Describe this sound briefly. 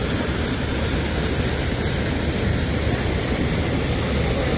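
Loud, steady rushing noise like static, with no pitch in it.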